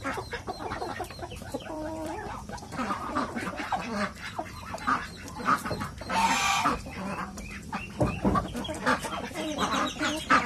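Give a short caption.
Chickens clucking as they feed on cassava leaves, with many quick taps and rustles from pecking, and three louder, sharper calls spread through the stretch.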